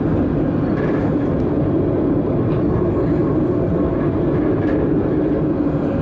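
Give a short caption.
Tram running on its rails, heard from inside the driver's cab: a steady rumble with a constant hum.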